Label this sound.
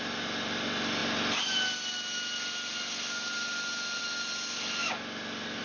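air ratchet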